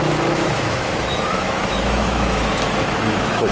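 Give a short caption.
Outdoor ambience of people talking.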